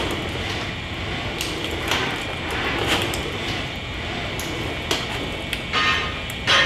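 A 4-metre humanoid robot stepping sideways: its leg mechanisms give short clunks roughly once a second over a steady mechanical hum. Near the end there are two louder, grating sounds.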